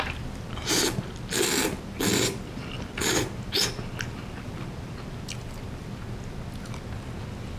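A person slurping ramen noodles from a bowl: five short, noisy slurps between about one and four seconds in.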